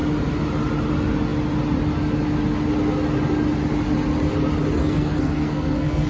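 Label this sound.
machine hum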